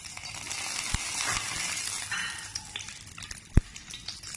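Whole spices sizzling in hot ghee and coconut oil in a stainless steel pot, stirred with a wooden spatula; the sizzle is strongest a second or two in. One sharp knock of the spatula against the pot comes near the end.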